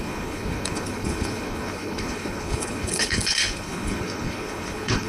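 Light clinks of a sauce bottle and a plate: a quick run of small clinks about two and a half seconds in, then one sharper knock near the end.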